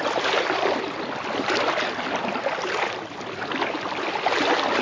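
River water splashing and gurgling close by, a continuous uneven rush with many small splashes.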